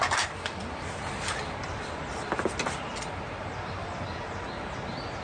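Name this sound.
knocks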